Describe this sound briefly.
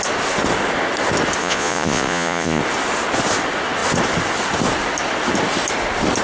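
Shallow creek water running over rocks between ice and snow, a steady rushing noise.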